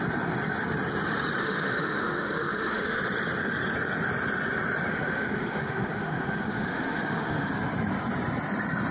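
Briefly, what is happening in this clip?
Handheld gas torch on a butane cartridge burning with a steady hiss as its flame chars wooden shelf boards.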